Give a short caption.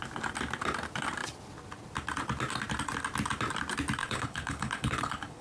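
Keychron K6 68-key mechanical keyboard with Gateron red linear switches being typed on.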